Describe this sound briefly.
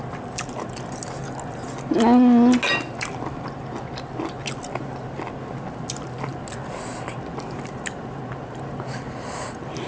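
Close-up eating sounds: a person biting and chewing tender boiled chicken off the bone, with many small wet clicks throughout.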